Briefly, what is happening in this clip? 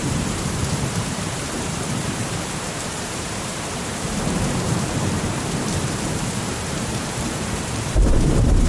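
Steady rain with thunder rolling in several times.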